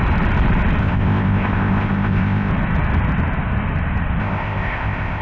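Freight cars rolling past on the rails, a steady heavy rumble of wheels on track that begins to fade about three seconds in as the last cars go by.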